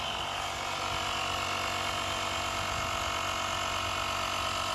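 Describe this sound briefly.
Built-in air compressor of a CAT 1200A portable power station running steadily, a constant hum with a high whine, pumping air into a tire at about 45 psi.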